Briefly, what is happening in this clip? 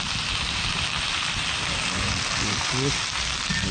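Saltfish, onions and sweet peppers frying in hot oil in a wide metal pan, a steady sizzling hiss.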